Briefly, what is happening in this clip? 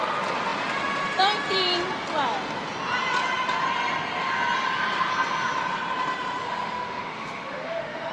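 Arena crowd shouting and cheering.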